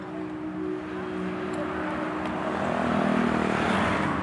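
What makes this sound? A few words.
motorcycle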